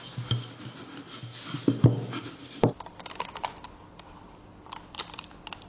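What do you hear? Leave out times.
Close-up hand-work sounds of making mochi: soft dough being pressed and patted flat on a silicone mat.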